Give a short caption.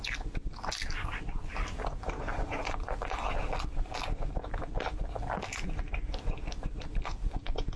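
Close-miked biting and chewing of cream puffs: soft pastry and cream worked in the mouth, with many small irregular clicks and crackles. A steady low hum lies underneath.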